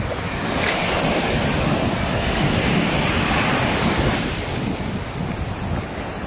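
Sea surf breaking and washing around the shallows, with a louder rush of foaming water from about half a second in until about four seconds in. Wind buffets the microphone throughout.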